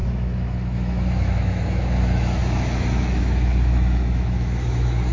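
Fire engine's diesel engine idling steadily, a low even rumble that grows slightly louder midway.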